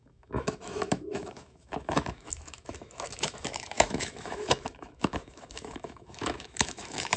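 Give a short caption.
Plastic shrink wrap being torn and crinkled off a cardboard trading-card blaster box, an irregular run of rustles and tears with a few short pauses.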